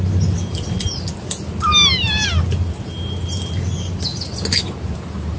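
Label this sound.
cat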